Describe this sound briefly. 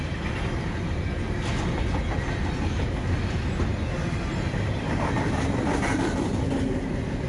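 Double-stack container well cars of a freight train rolling past close by: steel wheels clacking over the rail joints over a steady rumble, with some faint wheel squeal.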